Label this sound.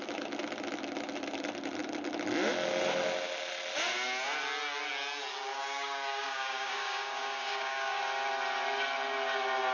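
snowmobile engine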